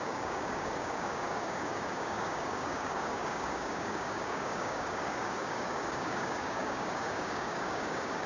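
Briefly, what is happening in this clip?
Steady rush of falling water from a waterfall and its rocky cascades, a continuous noise without breaks.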